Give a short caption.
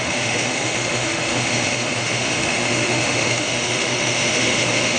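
A 1997 Sharp window air conditioner running, its fan motor whirring with audible motor harmonics.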